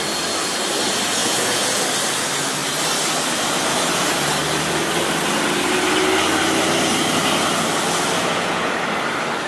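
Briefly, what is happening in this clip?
City street traffic: cars and a box truck driving past.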